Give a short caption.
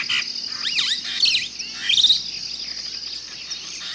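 Birdsong.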